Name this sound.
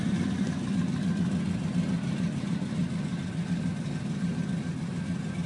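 car engine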